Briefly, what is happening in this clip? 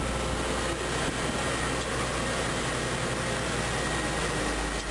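International Harvester 1066 tractor's turbocharged six-cylinder diesel engine running steadily, its low pitch shifting a few times as engine speed changes, with a thin steady high whine throughout.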